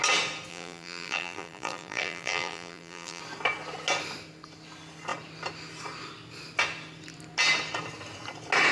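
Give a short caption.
Metal clicks, clanks and rattles from an antique charcoal iron being handled, as its loose handle is swung back and forth and its hinged lid is worked.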